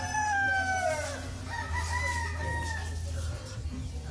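A rooster crowing: one long call that falls in pitch as it ends about one and a half seconds in, then a second, fainter and shorter call.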